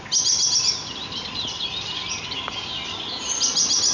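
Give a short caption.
Birds calling outdoors: three loud calls of rapid high pulses.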